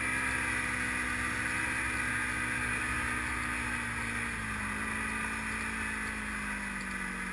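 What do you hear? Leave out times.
Snowmobile engine running while riding over snow, heard from the machine itself.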